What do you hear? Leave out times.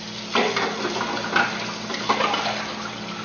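Kitchen utensils and dishes clattering and clinking on a counter in irregular knocks, one with a brief metallic ring, over a steady low hum.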